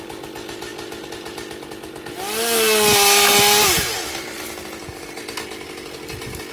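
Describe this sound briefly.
Chainsaw engine running steadily at idle.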